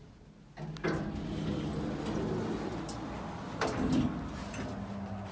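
Hitachi BuildAce Quality elevator: the door-open button clicks, then a second or so later the doors start sliding open with a steady rumble and low hum, loudest about four seconds in.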